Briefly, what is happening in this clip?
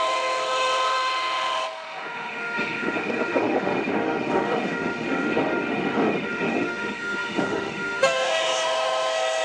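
Railroad crossing bell ringing steadily as the crossing activates, with a Union Pacific locomotive's air horn blowing two long blasts for the crossing.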